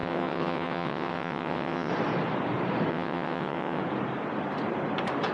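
Steady, even noise of a large open station platform's ambience, with a few faint high clicks near the end.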